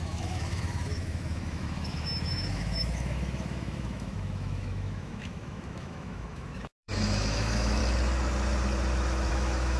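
Steady low engine rumble of vehicles, with a short horn-like tone right at the start. After a brief dropout about two-thirds of the way through, a louder heavy engine runs steadily: the engine of the ACE 14XW mobile crane working at the overturned lorry.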